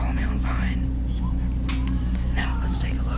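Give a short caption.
Hushed whispering voices in short breathy phrases, over a steady low hum.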